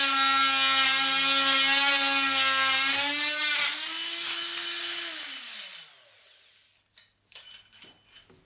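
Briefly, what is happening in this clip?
Oscillating multi-tool (multizaag) run at full speed with its saw blade cutting into a wooden board.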